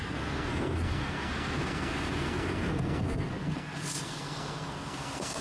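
Vehicle engine running steadily at a low hum, swelling louder twice, about a second and about two and a half seconds in.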